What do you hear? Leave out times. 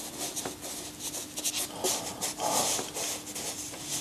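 Paintbrush scrubbing and stroking across watercolour paper in irregular short scratchy strokes, with a faint steady hum underneath.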